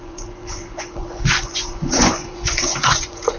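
Handling of a smartwatch and small repair tools: a few sharp clicks and taps, the loudest near the end, over a faint steady hum.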